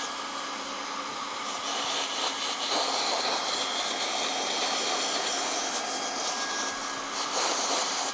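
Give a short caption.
Hand-held hot-air welding gun blowing steadily, a continuous rush of air with a faint hum underneath, as it heats and welds a single-ply gutter liner membrane seam that is pressed down with a roller.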